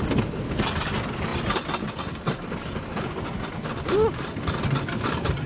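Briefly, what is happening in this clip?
Roller coaster train rattling and clicking along its track as it climbs away from the ground, with a thin steady high whine over the clatter.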